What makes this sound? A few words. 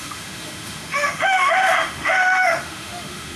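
rooster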